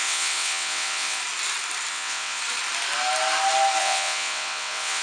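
American Flyer accessory whistle sounding one two-note blast of a little over a second, about two and a half seconds in, set off by touching a wire to its supply. Beneath it, the steady running of a Lionel O-gauge train on the track.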